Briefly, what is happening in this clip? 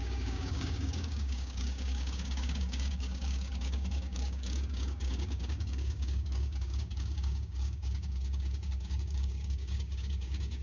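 Ilmor MV-10 Viper V10 marine engine running on a dyno.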